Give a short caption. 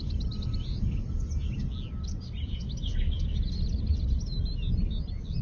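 Red-breasted parakeets calling.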